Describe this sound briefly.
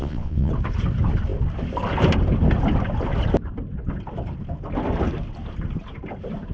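Wind buffeting the microphone in a dense low rumble, with scattered knocks and bumps as fishing gear and the catch are handled in a small open boat.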